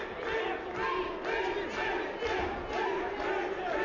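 Boxing arena crowd shouting, many voices overlapping.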